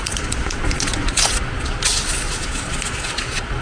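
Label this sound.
plastic wrapper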